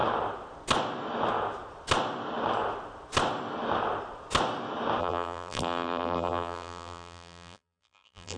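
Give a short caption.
Smith & Wesson M&P22 pistol firing .22 LR rounds in slow, steady fire.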